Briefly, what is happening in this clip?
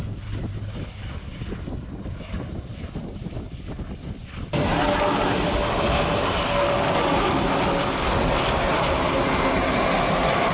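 Wind rumbling on the microphone by the sea.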